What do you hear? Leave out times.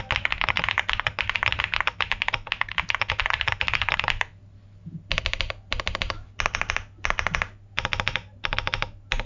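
Owlab Spring mechanical keyboard with Akko Cream Blue V3 Pro switches on a polypropylene plate, with plate, PE and lower case foams, being typed on fast in a steady stream of keystrokes.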